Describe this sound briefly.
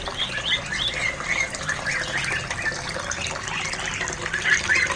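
A group of young goslings and Muscovy ducklings peeping, many short high chirps overlapping continuously.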